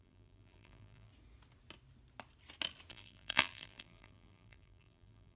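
Hands handling an open metal steelbook Blu-ray case with the disc in its plastic tray: a few small clicks and scrapes, the sharpest about three seconds in.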